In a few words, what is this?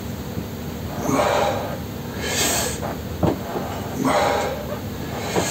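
breathing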